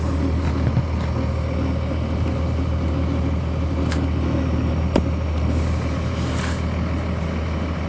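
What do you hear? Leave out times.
Cummins ISC straight-six diesel of a 1999 Nova Bus RTS, heard on board the bus. It runs steadily at low revs.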